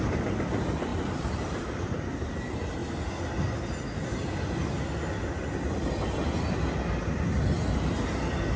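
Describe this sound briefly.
Enclosed autorack freight cars of a CSX train rolling past, their steel wheels running steadily on the rails, with a faint high wheel squeal now and then.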